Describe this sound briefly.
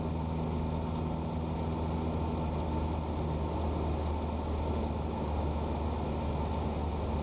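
Cessna 172 piston engine and propeller droning steadily in cruise flight, heard inside the cabin.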